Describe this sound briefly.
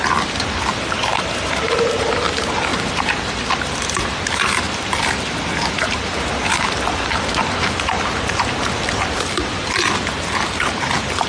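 Giant panda biting and chewing a raw carrot: crisp, sharp crunches at irregular intervals with chewing between.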